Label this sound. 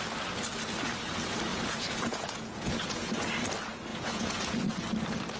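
leaves rustling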